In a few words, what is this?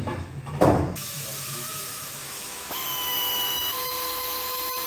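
carving clipper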